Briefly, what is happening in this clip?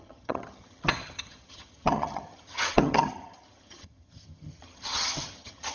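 Hammer blows on cedar split rail, knocking a rail into its mortise: a quick run of sharp strikes.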